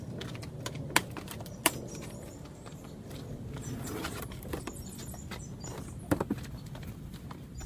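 A large cardboard shipping box being opened by hand: a few sharp clicks and scrapes of cardboard and tape as the top is worked open and the flaps are folded back, over a steady background hum.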